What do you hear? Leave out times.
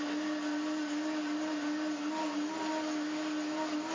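A motor running at one steady pitch, a constant hum, over the even background noise of a busy street.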